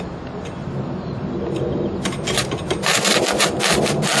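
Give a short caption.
Stick-welding arc run off two 12 V lead-acid batteries in series (24 V), crackling and sputtering in short, separate bursts as the electrode is struck against the steel.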